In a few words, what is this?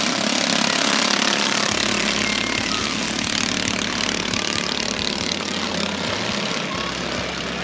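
race car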